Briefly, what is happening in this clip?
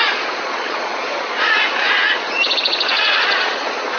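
A chorus of wild birds calling.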